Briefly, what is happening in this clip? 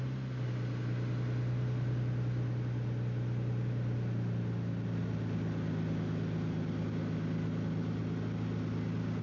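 Car engine and road noise heard from inside the cabin while driving.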